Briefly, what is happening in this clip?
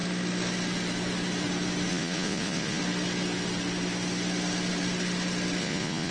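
Heat pump running in cooling mode: a steady low hum from the compressor over an even rush of air from the fan, unchanging throughout.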